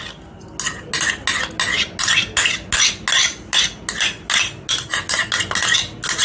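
Steel spoon scraping and tapping against a bowl in quick repeated strokes, about three a second, while scooping solid ghee out into a pan. The strokes start about a second in.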